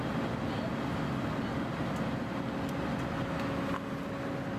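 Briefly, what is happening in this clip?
Steady in-flight cabin noise of an Airbus A320-family airliner: the even rush of airflow and engines, with a low steady hum underneath.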